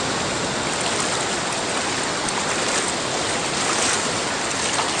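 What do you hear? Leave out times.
Shallow sea surf washing in, a steady rushing noise.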